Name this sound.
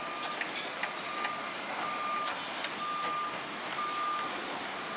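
reversing alarm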